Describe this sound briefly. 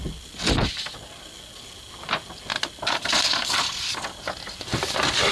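Close handling noises: rustling.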